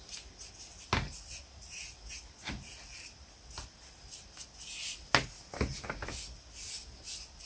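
Soft, faint brush strokes as a paintbrush spreads liquid over a pestle, with a few sharp knocks as the pestle is turned and set against a steel checker plate.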